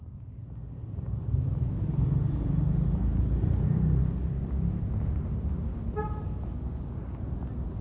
Soundscapes > Urban
llight traffic urban horn of vehicle